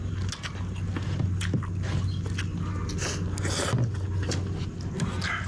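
Sounds of a meal being eaten: scattered clicks and knocks of spoon and dish and two short noisy bursts, over a steady low hum. A rooster starts crowing near the end.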